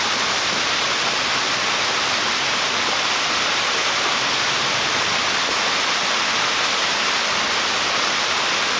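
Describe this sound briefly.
Waterfall and its shallow, rocky stream rushing in a steady, even roar of falling and running water.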